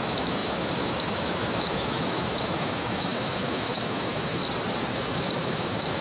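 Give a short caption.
Tropical insects chirping in a steady pulsing chorus over an even rushing hiss like flowing river water.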